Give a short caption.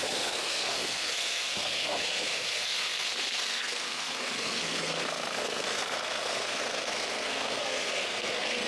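Eurocopter EC135 twin-turbine helicopter taking off and flying low overhead: a loud, steady din of turbine whine and rotor noise.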